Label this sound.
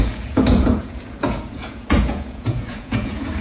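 stirring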